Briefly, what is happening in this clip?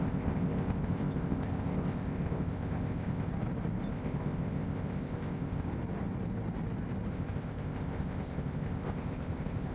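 Steady cabin noise of an Airbus A330 on approach: an even, low rumble of engines and rushing air, heard inside the cabin, with no change in level.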